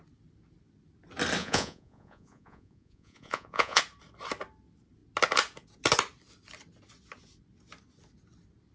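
Small hard parts and hand tools clicking and clattering on a workbench, in three short bursts about one, three to four, and five to six seconds in, with a few faint ticks after.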